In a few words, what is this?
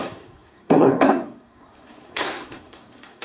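wood panel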